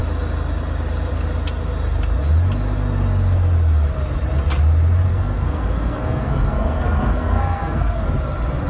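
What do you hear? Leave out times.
Air-cooled Porsche 911's flat-six engine and road noise heard from inside the cabin while driving.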